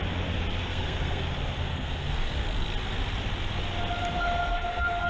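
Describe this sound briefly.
Wind buffeting the microphone of a bicycle-mounted action camera, with road noise from riding fast on wet asphalt.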